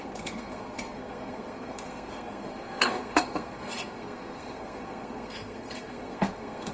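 Small decor items being picked up and set down on a shelf: light clicks and clinks, with two sharp clinks about three seconds in and a single knock about six and a half seconds in.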